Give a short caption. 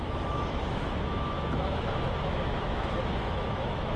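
Heavy machinery running steadily, with a faint thin whine for the first two-thirds.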